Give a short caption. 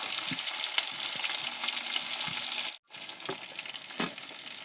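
Chicken wings sizzling steadily as they brown in hot oil in a metal wok, with scattered sharp clicks of metal tongs against the pan as the wings are turned.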